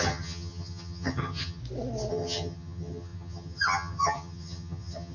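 Two-and-a-half-week-old Doberman puppies whimpering: a loud whine that falls in pitch right at the start, a low held note about one and a half seconds in, and two short whimpers about three and a half seconds in. A steady low hum runs underneath.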